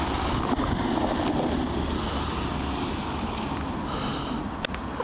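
A car driving slowly over snow while towing a person on a rope: a steady low rumble.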